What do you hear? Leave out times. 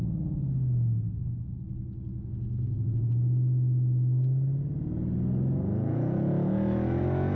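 Straight-piped, header-equipped Dodge Charger V8 on an E85 flex-fuel tune, accelerating hard. The revs climb and drop back through several upshifts, with a sharp crack at two of the shifts.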